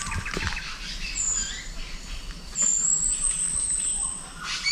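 Forest birds calling: a couple of very high, thin drawn-out whistles about a second long, with short chirps between them, and a few soft ticks.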